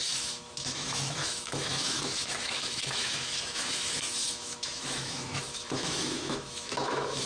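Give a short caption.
Scored designer paper being folded along its score lines and creased with a bone folder.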